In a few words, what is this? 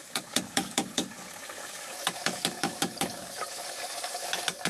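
hatchet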